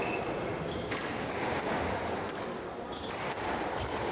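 Squash rally: the ball struck by rackets and hitting the court walls, with brief high squeaks from shoes on the wooden floor.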